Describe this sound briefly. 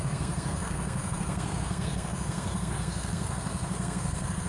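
Rural outdoor ambience: a steady low rumble, with short bird chirps coming in a few scattered bursts.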